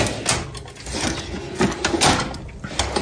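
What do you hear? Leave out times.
Steel drawers of a Husky 41-inch tool chest being slid shut and pulled open. The slides rumble, and the tools inside shift with irregular clicks and metallic knocks.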